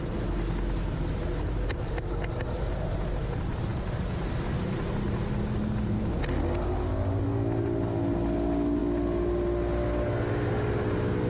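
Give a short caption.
Bass boat's outboard motor running under way, over a steady rush of wind and water.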